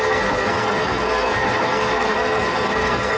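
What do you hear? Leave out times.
Full-size metal lathe running at a steady speed, with an even high whine over its gear hum. A centre drill in the tailstock is fed into the spinning brass bar to spot a centre dimple.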